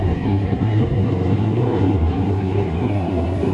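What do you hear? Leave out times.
A Guangzhou Metro Line 1 Adtranz-Siemens A1 train's GTO-VVVF traction inverters and motors, heard from inside the car. A multi-tone whine climbs in pitch over a deep hum as the train gathers speed.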